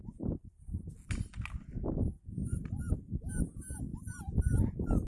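Young puppies yipping and squealing in rough play: a run of short, high yips about three a second through the second half. Low thumping and rumbling sounds underneath.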